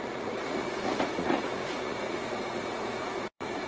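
Steady background room noise with a faint steady hum, a couple of soft handling sounds about a second in, and a brief total cut-out of the sound near the end.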